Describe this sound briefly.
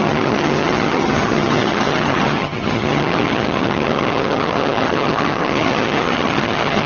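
Muddy floodwater rushing across a flooded street in a steady churning torrent.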